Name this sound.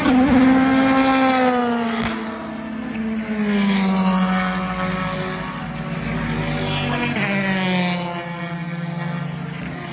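race car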